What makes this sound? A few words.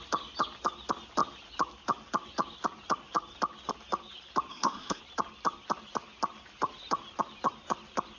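chick calling clicks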